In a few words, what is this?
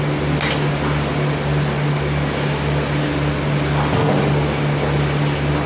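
machine hum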